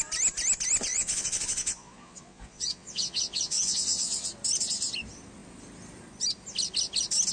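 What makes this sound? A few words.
sunbird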